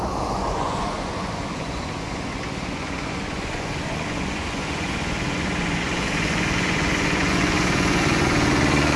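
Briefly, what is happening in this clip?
Motor vehicles passing one after another on a wet road, engine rumble and tyre hiss swelling and fading several times.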